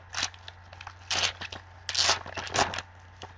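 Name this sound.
foil wrapper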